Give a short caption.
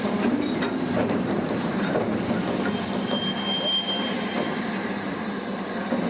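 Steam locomotive 48305, a BR Class 8F 2-8-0, with its train of mineral wagons.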